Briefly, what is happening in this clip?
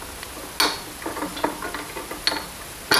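Metal clicks and clinks of a wire whisk being handled in a stainless steel mixing bowl and fitted onto a KitchenAid stand mixer's beater shaft.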